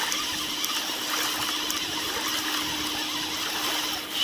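Steady rush of water with a faint, steady hum underneath, and a short high chirp near the end.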